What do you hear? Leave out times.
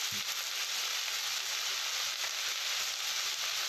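Snails in their shells sizzling steadily as they stir-fry in a hot wok with lemongrass.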